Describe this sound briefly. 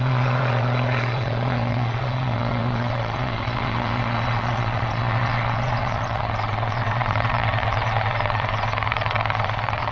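Boeing 767-300 jet airliner's turbofan engines running as it taxis.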